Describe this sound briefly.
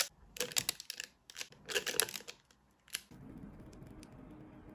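Electric whisk whipping cream.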